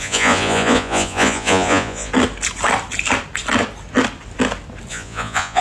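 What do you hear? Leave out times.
Hard ice cubes being crunched between the teeth, a rapid run of sharp cracks and crackles picked up close by a clip-on microphone.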